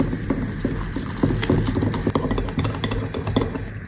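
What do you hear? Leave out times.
Wire whisk beating mango purée and flour into batter in a glass bowl: a steady run of quick clicks and scrapes of the wires against the glass.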